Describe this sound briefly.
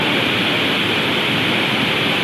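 Waterfall.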